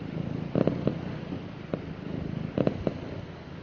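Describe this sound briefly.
Domestic cat purring steadily while its head is stroked.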